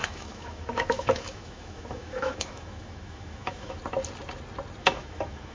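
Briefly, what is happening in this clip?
Browned pork ribs scraped off a frying pan into a pot of boiling water: scattered knocks and clinks of the pan against the pot, pieces dropping into the water, over the steady bubbling of the boil.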